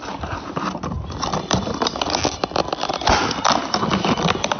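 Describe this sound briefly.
Thin clear plastic cup and lid being handled and worked open.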